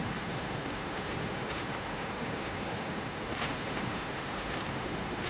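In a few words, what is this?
taps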